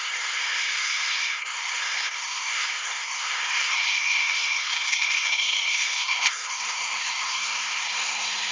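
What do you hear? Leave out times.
Abrasive chop saw cutting through quarter-inch-wall steel tubing: a steady high grinding hiss, with the motor's pitch wavering up and down as the blade is fed into the cut.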